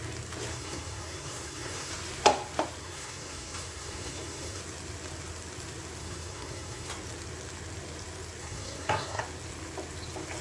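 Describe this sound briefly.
Wooden spatula stirring and scraping in a non-stick wok, with scattered sharp knocks against the pan, over a steady sizzle of shrimp and vegetables frying in sauce.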